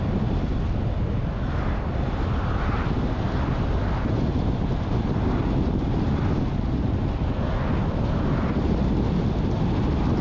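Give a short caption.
A car driving along at a steady pace: an even rumble of road and wind noise, heaviest in the low range, with no change in pitch or level.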